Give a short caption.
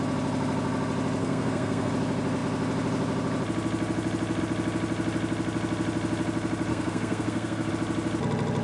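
Sperre HV2/300A two-stage reciprocating marine air compressor, driven by an electric motor, running steadily with a fast, even pulsing beat; its tone shifts a few times.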